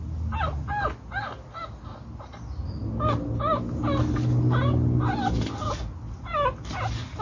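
Young beagle puppy whimpering: a long run of short, high squeaks, each bending up and down in pitch, several a second.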